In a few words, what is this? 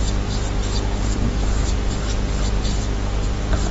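paintbrush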